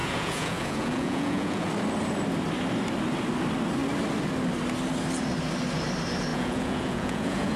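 Diesel semi-truck hauling cages of live chickens, idling right beside the camera: a loud, steady engine noise with a faint wavering tone under it from about half a second in.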